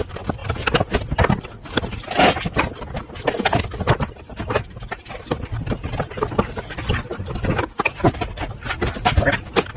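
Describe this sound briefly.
Irregular clattering knocks and clicks as parts are worked back into place in a pickup truck's engine bay during reassembly.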